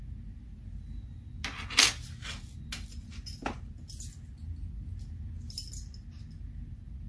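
Small metal jewelry charms clinking and clicking together as they are picked through by hand: an irregular string of light clinks, the loudest about two seconds in.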